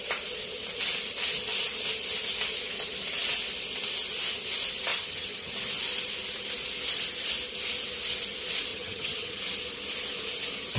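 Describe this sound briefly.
Cold leftover rice sizzling as it fries in a pan on a gas burner, a steady hiss with small ticks and scrapes as a spatula stirs and turns it.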